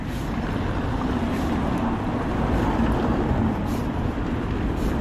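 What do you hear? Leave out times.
Street traffic.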